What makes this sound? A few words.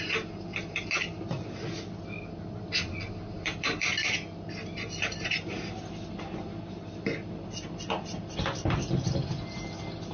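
knife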